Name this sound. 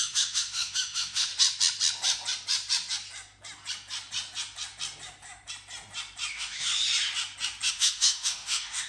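animal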